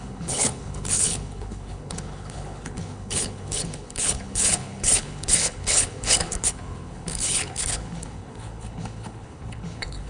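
Hand ratchet on an extension clicking in several bursts of quick rasping clicks, with pauses between, as the 8 mm filler-neck flange bolts are backed out.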